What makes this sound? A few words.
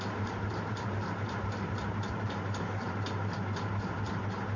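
ticking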